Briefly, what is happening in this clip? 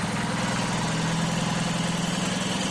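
Log truck engine running at idle, its low note shifting in pitch several times.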